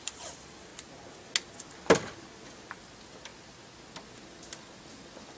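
Hands handling a plastic cooling fan and its wire in a camper fridge vent: scattered light clicks and taps, the sharpest about one and a half seconds in, over a faint steady hiss.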